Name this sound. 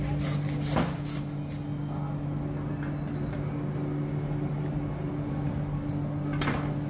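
bone saw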